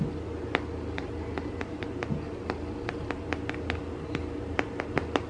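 Typing a message on a smartphone: a run of short, light, irregular clicks, a few a second, over a low steady hum.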